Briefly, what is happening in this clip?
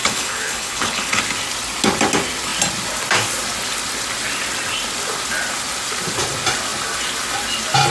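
Ground meat sizzling in an uncovered frying pan while a utensil stirs and breaks it up, scraping and tapping against the pan.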